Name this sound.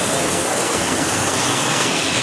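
stream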